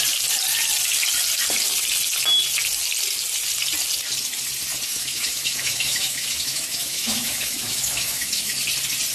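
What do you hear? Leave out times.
Oil sizzling in a cast-iron kadai as coated pieces shallow-fry, a steady crackling hiss.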